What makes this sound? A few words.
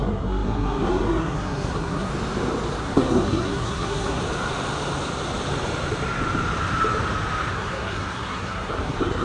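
traffic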